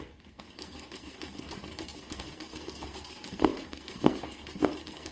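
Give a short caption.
Sewing machine stitching steadily at speed, its needle going up and down in a fast run of fine ticks, doing free-motion embroidery of a petal on a hooped terry towel.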